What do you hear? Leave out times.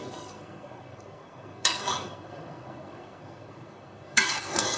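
A metal spoon scraping and clinking against aluminium cooking pots as cooked mince is scooped from one pot into another. The sound comes in irregular clusters of clatters and scrapes, with short quieter gaps.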